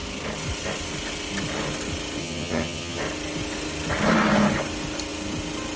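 Pick-and-place machine's stepper motors driving the gantry and nozzle head in quick back-and-forth moves, each a short whir that rises and falls in pitch, with light clicks. A longer, louder move comes about four seconds in, over a steady faint hum.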